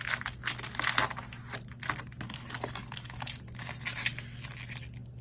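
Foil trading-card booster-pack wrapper crinkling in the hands, in quick irregular crackles.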